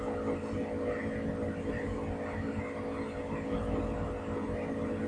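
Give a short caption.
Steady background hum and hiss, with several steady low tones.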